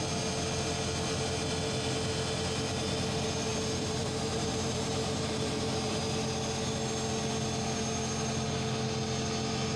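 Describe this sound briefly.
WMW SI 4 internal grinding machine running at a steady speed: an even mechanical hum and whine with several constant tones that hold their pitch.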